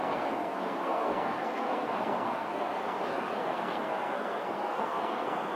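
Steady outdoor rushing noise that stays even throughout, with one faint short high sound about three and a half seconds in.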